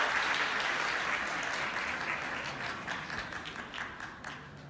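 Audience applause, many hands clapping, dying away over the few seconds until it has nearly stopped near the end.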